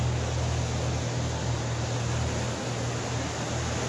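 Steady outdoor background noise: an even hiss with a low, steady hum beneath it, and no distinct events.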